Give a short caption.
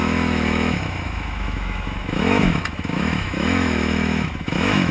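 Supermoto motorcycle engines running.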